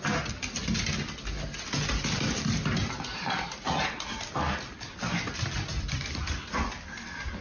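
Small Shih Tzu–Pekingese mix dog making a string of short grunting and whimpering noises while it scrabbles about on a hardwood floor, worked up just after its bath.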